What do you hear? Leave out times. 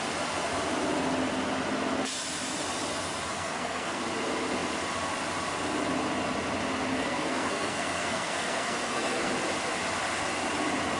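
Nine-head stone polishing machine running: spindle motors whining steadily and abrasive pads grinding wet over a stone slab.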